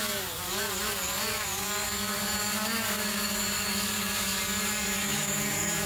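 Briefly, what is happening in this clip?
DJI Mavic Pro quadcopter's propellers whining as it hovers low, weighed down by a GoPro Hero8 mounted on top. The pitch wavers up and down as the motors fight to hold it.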